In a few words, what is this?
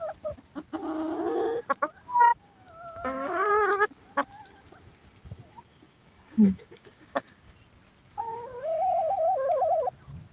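chicken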